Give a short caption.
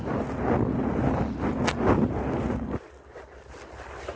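Wind buffeting and fabric rubbing on a phone microphone taped to a cyclist's shirt while the bike coasts fast downhill, a dense rushing crackle.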